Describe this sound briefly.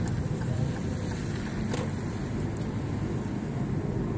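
Steady road and engine noise of a car driving, heard from inside the cabin, on wet roads.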